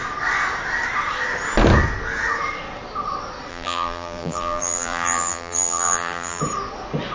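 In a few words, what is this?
bird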